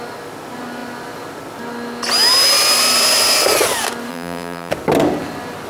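Power drill spinning up and boring a mounting hole through the snowmobile's plastic body panel for about two seconds, then winding down, followed a second later by a short second burst of the drill.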